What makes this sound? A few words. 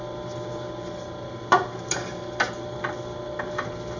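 drill press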